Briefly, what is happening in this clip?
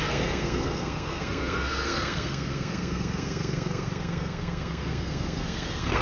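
Road traffic at a near standstill: engines idling close by, with a steady low engine hum and vehicles swelling past now and then.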